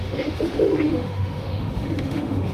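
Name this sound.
pigeon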